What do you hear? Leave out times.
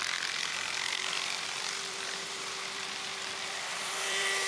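N scale model freight train running past close by: a steady rattling clatter of small metal wheels over the track, swelling louder a few times, with a steady motor whine underneath.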